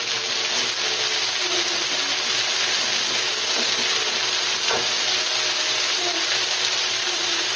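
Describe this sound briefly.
Cornstarch-coated beef stir-frying in a nonstick wok, sizzling steadily as it browns, with a few sharp pops now and then.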